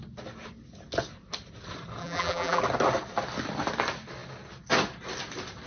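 Rustling and crinkling of a vinyl project bag and fabric being handled, strongest about halfway through, with a couple of short knocks, the last about four and a half seconds in.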